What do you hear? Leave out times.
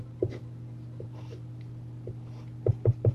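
Pencil shading strokes on drawing paper, faint and scratchy.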